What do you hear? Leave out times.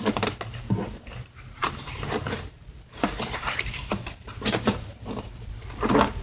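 Leaf-printed boiled-book paper pages being turned over and shuffled by hand: irregular rustles and soft flaps of stiff, dry paper.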